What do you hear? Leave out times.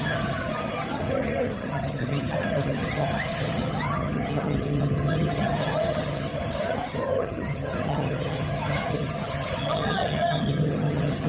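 Wave-pool water sloshing and splashing.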